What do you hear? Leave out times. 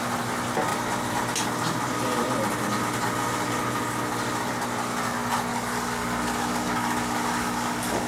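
Aquarium air pump for the bubbler humming steadily with several low tones.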